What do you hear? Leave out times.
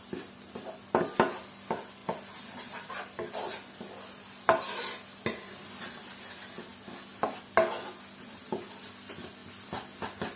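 Wooden spatula stirring and scraping scrambled eggs in a nonstick wok, with frequent irregular taps and knocks against the pan over a light sizzle.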